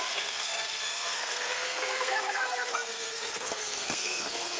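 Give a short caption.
Homemade bench saw, a circular saw blade running up through a board, ripping a plywood sheet: a steady whine over the hiss of the cut, sagging in pitch a few times as the blade takes the load.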